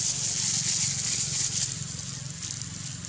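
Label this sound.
rumble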